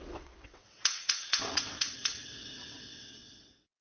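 Six sharp clicks in quick, even succession, about a quarter of a second apart, followed by a faint ringing tail that fades away.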